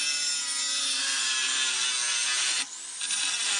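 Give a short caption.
Angle grinder cutting into the steel core of a used diamond granite-cutting saw blade, in several short takes.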